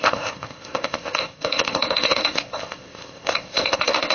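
Space bar of a Womier WK61 mechanical keyboard being pressed in two quick runs of rapid clicks, after a few lighter clicks. The freshly refitted space bar is being checked for rattle, and the owner finds it not rattly.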